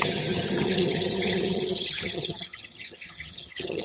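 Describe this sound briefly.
Bathroom sink faucet running.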